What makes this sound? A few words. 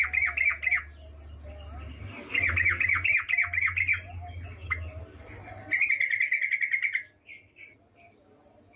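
bulbul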